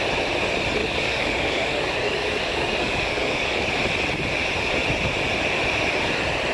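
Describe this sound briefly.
Steady wash of wind and water noise with a low rumble underneath, unchanging throughout.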